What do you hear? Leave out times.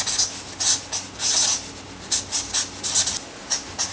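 Marker pen writing on a grid-paper flip chart: a string of short, faint strokes with brief pauses between them.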